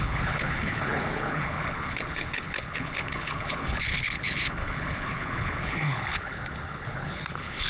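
Wind rushing over a skydiver's camera microphone under an open ram-air parachute canopy, a steady rush with a few brief flaps and clicks scattered through it.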